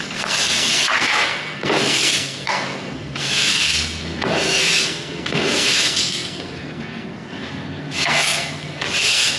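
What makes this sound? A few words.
broom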